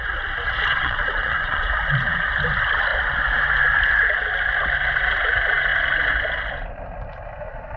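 Boat motor running steadily with water noise. A hiss over a low rumble, the upper hiss cutting off about six and a half seconds in.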